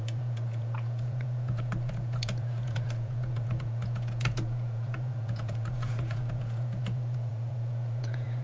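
Computer keyboard typing: a run of light key clicks starting about one and a half seconds in and stopping shortly before the end, over a steady low electrical hum.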